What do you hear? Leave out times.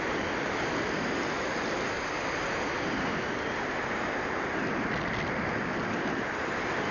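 Steady rush of airflow over a Multiplex Heron RC glider and its onboard camera as it glides, with no motor heard. A faint high whistle comes and goes several times.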